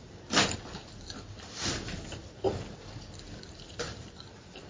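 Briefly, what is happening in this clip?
Eating puri and ghugni curry by hand: chewing and a few short wet smacking sounds of mouth and fingers on soaked puri.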